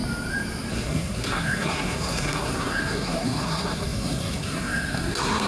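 Steel pot of agar-agar and sugar syrup at a boil being stirred with a metal spoon: steady bubbling with spoon stirring, and a knock about two thirds of the way through after which it gets a little louder. A short rising chirp repeats about once a second over it.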